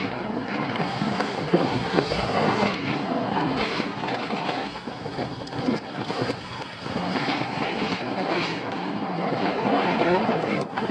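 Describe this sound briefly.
Wind rushing over the microphone of a camera moving fast downhill on a ski slope, mixed with the hiss and scrape of snow under the rider, swelling and easing in loudness.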